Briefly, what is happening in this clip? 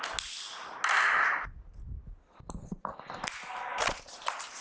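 Handling sounds of whiteboard markers: several sharp clicks and short rustles.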